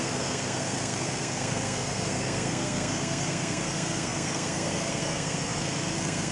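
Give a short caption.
A 3 kW remote-start portable generator's engine running steadily under a heavy load of about 2.8 kW.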